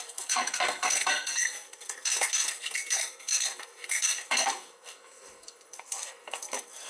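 A spoon stirring marinade in a small ceramic bowl: rapid clinks and scrapes against the bowl for about five seconds, then only a few light taps.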